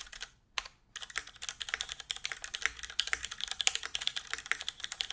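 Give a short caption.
Continuous fast typing on a KMAC 1 tenkeyless mechanical keyboard with unlubed Cherry MX Red linear switches in a full aluminium plate and GMK keycaps: a dense, unbroken run of key clacks.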